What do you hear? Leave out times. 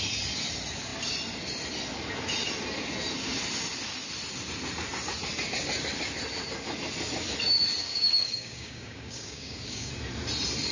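Freight train of double-stack container well cars rolling past: a steady rumble of steel wheels on rail with high-pitched wheel squeal, and a few sharp clicks and clanks from the wheels and couplings.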